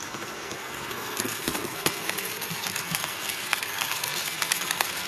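Model train, an electric locomotive hauling a rake of coaches, running along the layout track: a steady rolling rumble with irregular clicks of the wheels over rail joints, a little louder about a second in as it comes closer.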